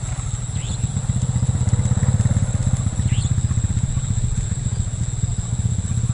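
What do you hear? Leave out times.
Outdoor swamp-edge ambience.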